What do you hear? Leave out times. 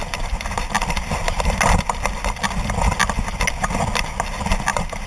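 Dry tall grass rustling and scraping against a camera mounted on a running bird dog's back, with the dog's footfalls. Irregular clicks and knocks come through, with a low rumble underneath.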